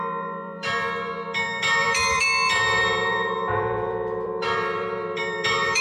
Carillon de l'abbatiale de St-Amand-les-Eaux - Abbatiale de St-Amand-les-Eaux
Abbatiale de St-Amand-les-Eaux
Carillon "The Final Countdown"
Maître carillonneur : Charles Dairay
Hauts-de-France, France métropolitaine, France